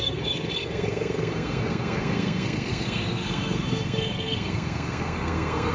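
Steady engine and road noise of a moving vehicle heard from on board: a continuous low engine hum under a rushing noise.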